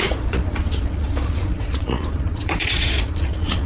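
A plastic water bottle being handled: a sharp knock just after the start and a brief cluster of crackling clicks about three seconds in.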